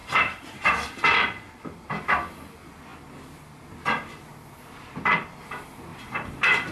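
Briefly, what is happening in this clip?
Wooden slats of an IKEA Luröy slatted bed base clattering and knocking against each other and the bed frame as the base is handled and laid into place: about ten short knocks at uneven intervals.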